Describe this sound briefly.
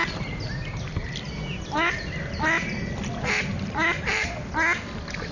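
Mallard hen quacking.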